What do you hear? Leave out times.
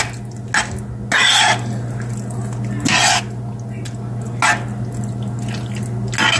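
A metal spoon stirring thick meat and tomato sauce in a stainless steel pan, with irregular clinks and scrapes of metal on the pan's sides and bottom. A steady low hum runs underneath.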